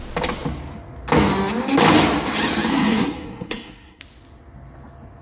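Cordless drill-driver at work on small screws: a sharp click, then a brief loud burst of the driver about one and a half seconds in, followed by a couple of small clicks.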